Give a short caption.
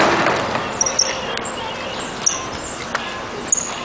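Saffron finch calling.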